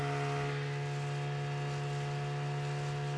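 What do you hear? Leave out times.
Yamaha outboard motor running steadily under throttle, pushing an inflatable boat. It runs evenly, as it should, with no stumbling or change in speed.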